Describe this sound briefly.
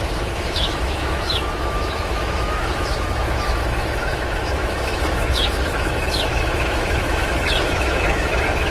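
Sulzer-engined 060-DA diesel-electric locomotive approaching slowly with a passenger train.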